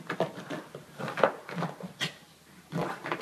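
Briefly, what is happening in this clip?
A small dog wriggling and rolling on its back on a carpet: an irregular run of short scuffs and rustles as its fur and paws rub on the carpet pile.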